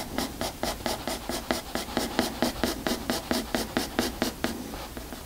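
Graphite pencil scratching on drawing paper in quick, even hatching strokes, about five or six a second, faint.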